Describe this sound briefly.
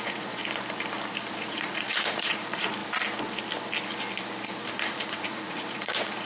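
Siamese cat chewing a meadow vole.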